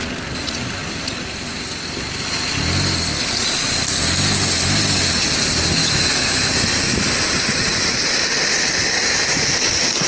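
A car rolling slowly along an asphalt street, with steady engine and tyre noise that grows louder about two and a half seconds in. The engine note rises and falls a few times.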